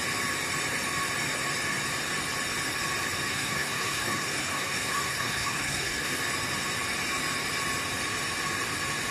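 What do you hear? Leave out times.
Pro-Cut on-car brake lathe running, spinning a Ford F-250's front brake rotor while its cutting head resurfaces the disc. A steady whine over an even hiss holds unchanged throughout.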